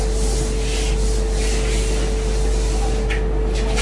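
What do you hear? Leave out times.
Whiteboard duster rubbing across a whiteboard in repeated wiping strokes.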